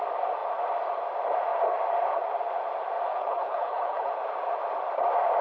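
Steady road and tyre noise heard from inside a car cruising on an expressway, getting louder a little before the end.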